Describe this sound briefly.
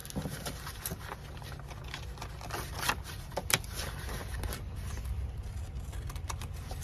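Sheets of craft paper being handled and arranged by hand: rustling and sliding, with scattered light taps and clicks.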